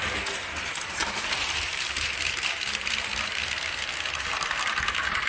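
Motorised LEGO cargo train running close by on plastic LEGO track, its wheels rattling with many quick clicks over the rail joints and switches.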